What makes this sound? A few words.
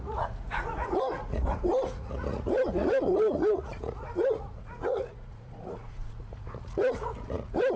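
dog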